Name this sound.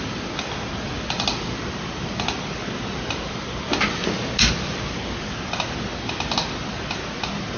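computer keyboard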